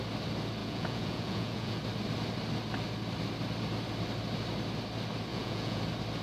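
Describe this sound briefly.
Piper PA-28's single piston engine and propeller droning steadily in the cabin.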